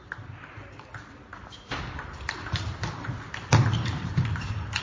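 Table tennis balls clicking off bats and the table. The clicks are sparse at first, then become a rally of quick hits and bounces from about two seconds in, with one heavier knock a little past halfway.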